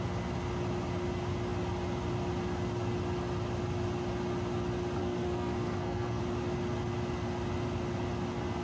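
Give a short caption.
1983 Whirlpool heat pump outdoor unit running, its compressor and fan making a steady hum with a steady low tone.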